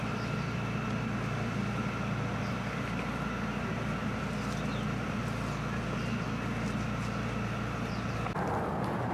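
Steady background rumble with a faint, steady high whine. It changes near the end to a different background with less low rumble.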